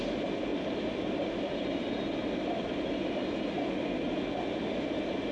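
Steady bubbling and hum from an air-driven sponge filter in a goldfish aquarium, stopping suddenly near the end.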